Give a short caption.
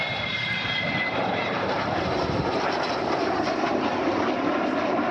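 Avro Vulcan XH558 bomber's four Rolls-Royce Olympus jet engines on a low pass.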